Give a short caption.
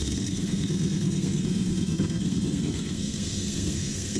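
Wood lathe running with a gouge cutting into a spinning grey alder log, a steady low drone with a hissing cut as the wood is roughed round and shaped.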